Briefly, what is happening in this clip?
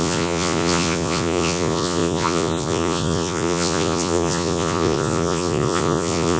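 Electrolux 15 kg top-load washing machine agitating a load in water: sloshing strokes with short pauses between them.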